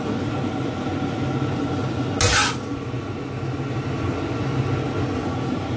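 A single sharp clatter of a utensil against a dish about two and a half seconds in, over a steady kitchen hum.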